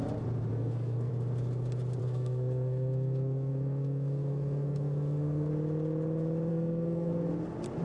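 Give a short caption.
Shelby GT500's V8 engine heard from inside the cabin, pulling hard around a race track.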